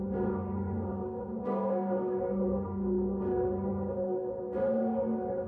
Malines, Belgique - Mechelen big bell
The eight tons bell of the Mechelen cathedral, recorded solo in the tower. The bell comes from the bellfounder ALJ Van Aerschodt. It's called Salvator, and date is 1844.
Onder-Den-Toren, Mechelen, Belgium, 6 August 2014